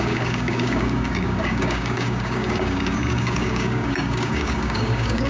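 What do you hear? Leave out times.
Metal balloon whisk beating a thick instant-coffee, sugar and hot-water mixture by hand on a ceramic plate: fast, steady, rhythmic scraping and ticking of the wires against the plate.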